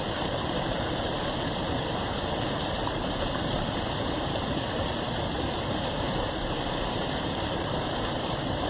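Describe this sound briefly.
River water pouring over a weir into churning white water, a steady rush.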